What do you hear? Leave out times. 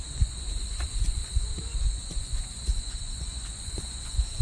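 Insects chirring steadily in the grass, a high-pitched even sound, with wind rumbling on the microphone and faint footsteps on a paved path.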